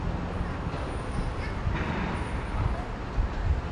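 Steady road traffic: cars driving along the street below, a continuous low rumble and tyre noise, with a faint high whine heard twice in the middle.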